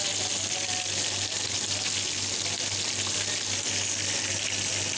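Battered fish pieces sizzling steadily as they deep-fry in a pan of hot oil, with a low steady hum underneath.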